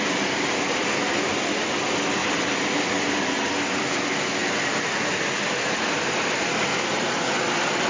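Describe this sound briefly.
Copper-aluminium radiator recycling machinery running: a loud, steady mechanical din with a constant hum underneath.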